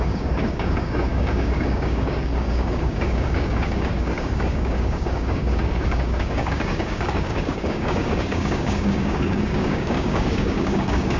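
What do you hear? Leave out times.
Freight train cars (covered hoppers, boxcars and tank cars) rolling past, their steel wheels rumbling and clicking over the rail joints without a break.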